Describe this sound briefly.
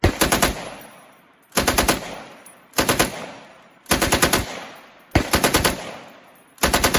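Machine guns firing on full auto.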